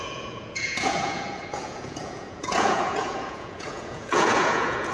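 Badminton play: a few thuds and sharp racket hits on the shuttlecock, spaced about a second or more apart, the loudest a little past four seconds in and a short sharp hit near the end, with brief voices between.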